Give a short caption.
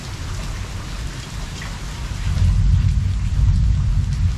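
Steady heavy rain falling.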